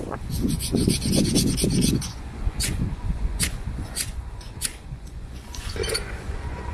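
A run of rough rasping strokes in quick succession about half a second in, followed by several separate sharp clicks.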